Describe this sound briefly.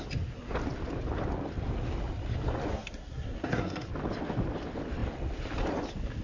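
Wind buffeting the microphone of a mountain bike rider's camera, mixed with the rumble and rattle of the bike's tyres over a dirt trail at speed.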